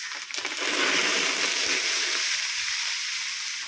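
Hot fat poured over cashews and curry leaves on a large pot of pongal, sizzling loudly and steadily as the tempering fries. Near the end a metal lid clanks onto the pot.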